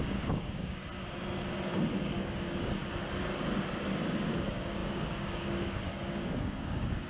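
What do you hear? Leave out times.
Diesel engine of a Komatsu PW98MR-6 wheeled excavator running under load with the hydraulics working as the boom, stick and bucket move and the upper structure swings.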